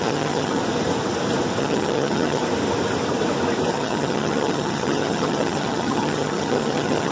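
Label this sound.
creek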